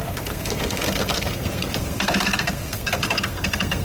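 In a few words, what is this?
console buttons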